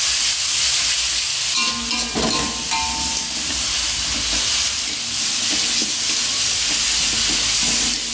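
Chopped chilli and shallot spice paste sizzling in an aluminium wok, with a steady frying hiss. A metal spatula stirs and scrapes it against the pan, giving occasional faint clicks.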